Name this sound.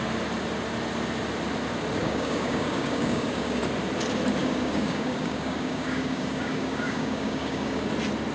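truck engine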